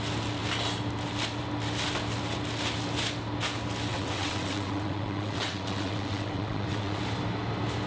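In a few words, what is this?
plastic bag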